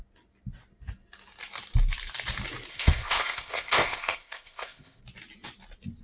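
Foil trading-card pack wrapper crinkling and tearing as the pack is ripped open, a dense crackle from about a second in until near the end, with a couple of soft thumps.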